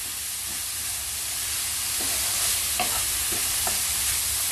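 Finely chopped onions frying in sunflower oil in a pan with a steady sizzle. They are being stirred, and the utensil knocks against the pan a few times, most clearly about three seconds in and near the end.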